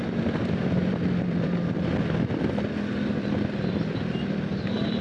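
A 70cc single-cylinder motorcycle engine running steadily at road speed, heard from the rider's seat with wind rushing over the microphone; the engine note rises a little about halfway through.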